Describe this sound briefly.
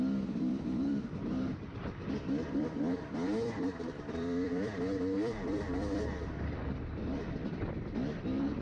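Honda CR250R's two-stroke single-cylinder engine being ridden on a trail, revving up and down repeatedly as the throttle is opened and rolled off.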